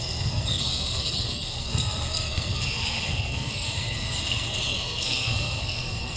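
Live basketball game on a hardwood court: sneakers squeaking in short, high-pitched squeals and a basketball bouncing, over a steady low hum.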